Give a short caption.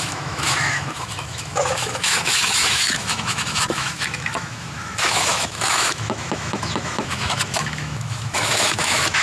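Trowel scraping and smoothing wet concrete in a kerb-stone mould, in repeated strokes.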